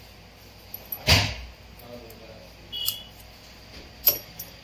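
Small hand tools handled on a bench work mat: one dull thump about a second in, then two light clicks.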